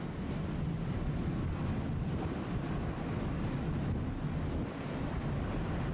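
Strong wind buffeting the microphone over the steady rush of the sea, heard from a moving ferry. It drops away abruptly near the end.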